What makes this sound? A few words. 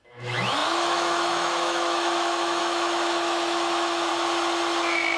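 router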